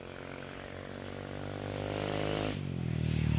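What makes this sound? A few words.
motorcycle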